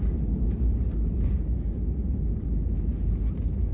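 Cabin noise inside an Airbus A320 during landing: a loud, steady low rumble of engines and airflow, with a few faint rattles.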